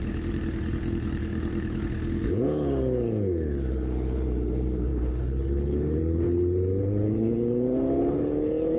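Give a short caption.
2008 Yamaha R6's inline-four engine, fitted with an Akrapovic megaphone exhaust, idling steadily at a stop.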